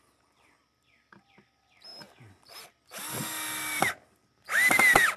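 Power drill driving a wood screw into 2x4 lumber, run in short pulls of the trigger. After a few faint knocks, the motor runs for about a second, then again more briefly with its pitch rising and dropping as the screw bites, and starts a third time right at the end.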